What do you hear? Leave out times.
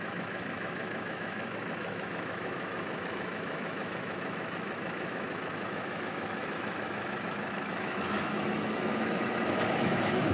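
Large farm tractor's diesel engine running steadily while it pulls on a chain to spring a scraper pan's bent sideboard.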